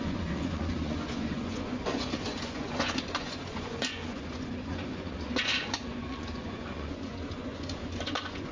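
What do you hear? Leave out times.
Broth streaming and dripping off a mesh strainer of boiled pork bones and cabbage back into a large steel pot. The strainer clinks against the pot now and then, over a steady low drone.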